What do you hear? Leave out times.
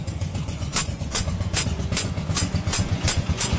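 Hand hammer striking a knife blade held in tongs on an anvil.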